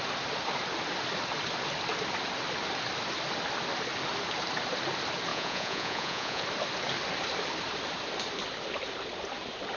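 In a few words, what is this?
stream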